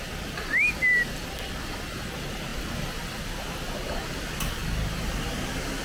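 A short two-note whistle about a second in, the first note rising and the second held level, over a steady low background rumble.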